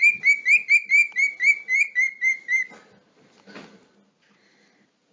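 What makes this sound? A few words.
cockatiel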